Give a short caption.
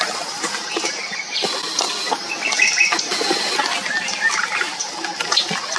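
Wild songbirds chirping and calling in short, irregular bursts over a steady high-pitched drone.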